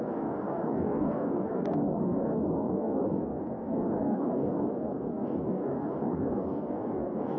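Lava fountain erupting: a steady, deep rushing noise of the jetting lava and gas, with a single faint click about two seconds in.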